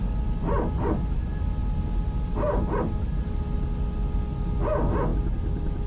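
Airbus A320-family hydraulic power transfer unit (PTU) barking from the cabin: a dog-like double yelp about every two seconds, three times, over the steady whine and rumble of the engine at taxi. It is a really weird noise to the passenger, but it is the normal sound of the PTU cycling to even out hydraulic pressure, typical of taxiing with one engine running.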